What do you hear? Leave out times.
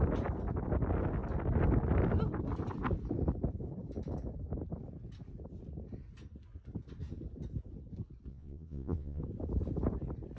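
Footsteps knocking on the steel grating stairs of a fire tower as someone walks down them, a quick run of sharp clicks and clanks.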